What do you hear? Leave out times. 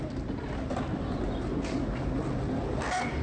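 Skateboard wheels rolling on asphalt, with a few sharp clacks of the board.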